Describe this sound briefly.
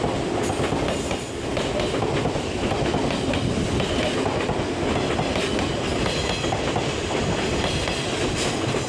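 JNR Class 485 'Irodori' electric train passing close by as it pulls away from the station, its wheels clattering over rail joints and points before it fades into the distance.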